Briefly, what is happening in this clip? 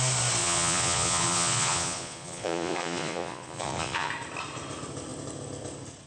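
Handheld electric power tool working on wooden framing, run in two long bursts. Each burst spins up quickly to a steady whine.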